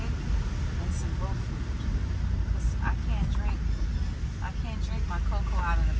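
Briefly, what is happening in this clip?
Engine and road noise heard from inside a moving Hyundai van's cabin.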